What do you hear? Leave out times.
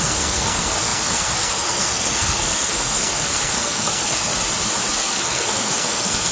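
Water of a small waterfall and the rocky stream below it rushing and splashing over stones, a steady hiss.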